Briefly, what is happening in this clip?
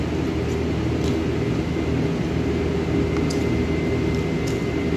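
Steady mechanical hum from a running appliance, with a faint high whine over it. A few faint short clicks and soft squishes come through now and then as rice is eaten by hand from a plate.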